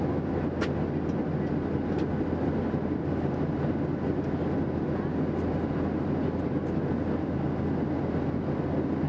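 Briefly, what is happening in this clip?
Steady cabin noise of a Boeing 737-800 in flight, heard from a window seat over the wing.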